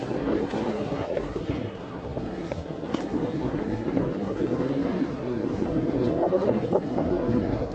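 Snowboard base and edges sliding and scraping over snow while riding downhill, with steady wind rushing over the camera microphone.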